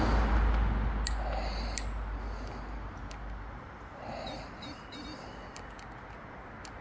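Footsteps and scuffing over loose quarry rock: a rustling scramble, then two sharp clicks of stone on stone about a second in. It then goes quieter, with a few faint high bird chirps about four seconds in.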